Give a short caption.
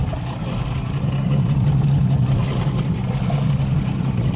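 A 200 HP Mercury Saltwater Series outboard running at low speed, a steady low hum that swells and eases.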